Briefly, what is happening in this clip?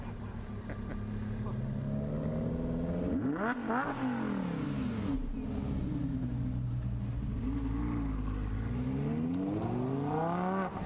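Lamborghini Huracán's 5.2-litre V10 idling, revved in four bursts that climb and fall back.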